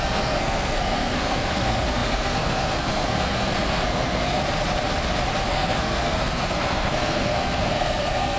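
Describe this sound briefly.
Water churning and rushing out below a hydroelectric dam as a loud, steady roar.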